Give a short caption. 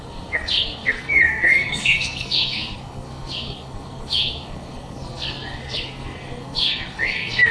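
House sparrows chirping.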